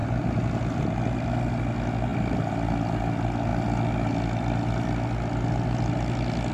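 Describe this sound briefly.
Diesel engine of a track-converted farm tractor running steadily as it works through a flooded rice paddy.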